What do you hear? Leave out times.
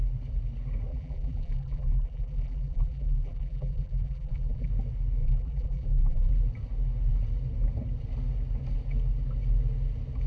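Wind rumbling and buffeting on the microphone of a pole-mounted camera on a small sailing catamaran under way, mixed with the rush of water along the hulls. The rumble is steady but gusty, with no engine.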